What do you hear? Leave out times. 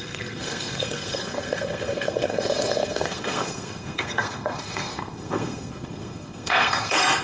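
A metal teaspoon scooping loose tea leaves from a glass jar and tipping them into a porcelain teapot.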